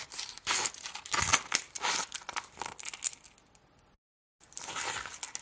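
Army flask being handled: a run of short clicks, knocks, scrapes and rattles from the flask and its cap. The handling stops for about a second just past the middle, then starts again.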